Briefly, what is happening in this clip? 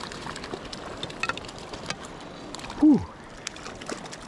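Shallow mountain creek running steadily over rocks.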